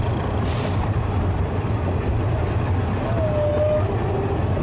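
Narrow-gauge train running with a steady low rumble. Near the end a faint whistle-like tone sounds briefly, then another rises and holds.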